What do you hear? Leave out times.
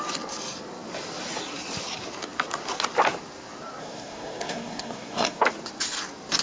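Pages of a hardback photo book being turned and handled by hand: scattered sharp paper snaps, flicks and short rustles at irregular intervals.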